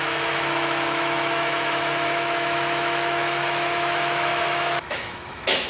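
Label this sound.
hammer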